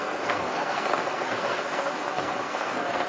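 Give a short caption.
A train running along the track.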